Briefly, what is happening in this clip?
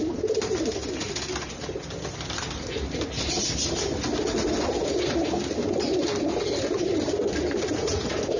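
A loft full of domestic teddy pigeons cooing, many birds at once, so the low warbling coos overlap into a continuous chorus.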